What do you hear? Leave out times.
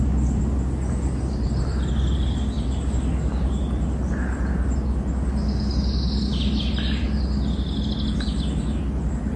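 Outdoor garden ambience: a steady low rumble with faint birdsong, a few short runs of high chirping coming and going.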